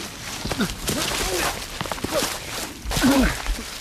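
Lightsaber duel: several short swooping hums of swung lightsabers and sharp clash hits, mixed with brief grunts from the fighters.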